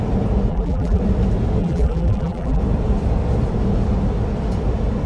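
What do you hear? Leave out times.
Steady engine and road noise inside the cabin of a moving Volvo B11R coach with a 450 hp diesel, a low even drone with a few faint ticks.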